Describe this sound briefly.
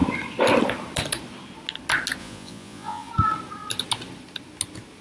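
Computer keyboard typing.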